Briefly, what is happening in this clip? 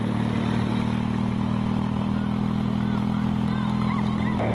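Motorcycle engine running steadily at cruising speed, mixed with wind and road noise.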